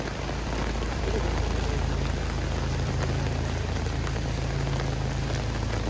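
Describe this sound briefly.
Heavy rain pouring onto a city street and pavement, a steady loud hiss.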